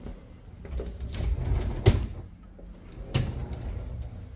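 Sliding closet door being rolled along its track, with a low rumble and a few sharp knocks; the loudest knock comes about two seconds in.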